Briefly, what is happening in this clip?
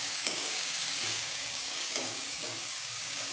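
Sliced ivy gourd (tindora) sizzling in hot oil in a metal kadai while a metal spatula stirs and tosses it, scraping and knocking against the pan now and then.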